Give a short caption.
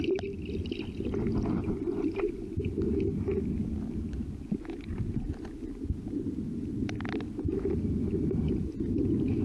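Muffled underwater rumble and water movement around a submerged camera, with scattered faint clicks and crackles.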